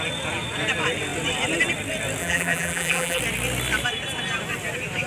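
A woman speaking Telugu into reporters' microphones. A low rumble runs under her voice for a couple of seconds midway.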